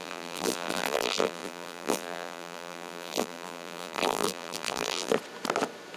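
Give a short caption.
Handling noise from a phone being held and set in place: irregular knocks, taps and rubbing on the microphone.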